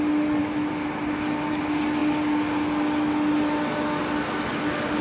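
A pair of Indian Railways WAG-7 electric locomotives running past: steady rolling rumble of wheels on rail, with a constant low hum throughout.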